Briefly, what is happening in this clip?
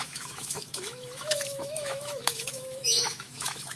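Water trickling and splashing onto the potting soil as freshly replanted cactus pups are watered, with many small sharp splashes and clicks. A thin, wavering whine comes and goes underneath.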